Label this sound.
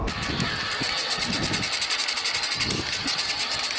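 ratchet wrench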